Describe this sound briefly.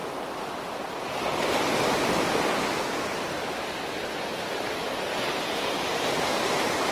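Small sea waves breaking and washing up a sandy beach.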